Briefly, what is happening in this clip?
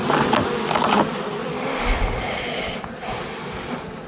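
Buzzing of a colony of Saskatraz honey bees at an opened hive, a steady hum.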